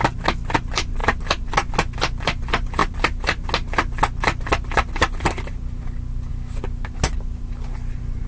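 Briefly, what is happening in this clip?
A tarot deck being shuffled by hand.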